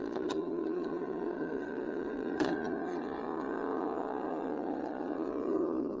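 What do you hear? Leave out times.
Traxxas TRX6 RC crawler's electric motor and geared drivetrain whining steadily as it crawls over rocks and roots.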